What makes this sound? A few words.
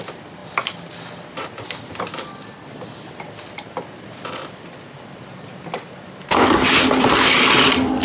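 plastic wrap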